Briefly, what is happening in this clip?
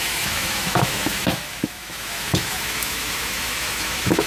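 Dried anchovies, chili and bell pepper sizzling in a frying pan while a plastic spoon stirs them.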